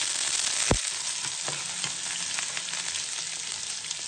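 Chopped shallots sizzling and crackling in hot ghee in a frying pan with mustard seeds and whole dried red chilies, with one sharp pop about a second in. The sizzle eases off slightly as it goes on.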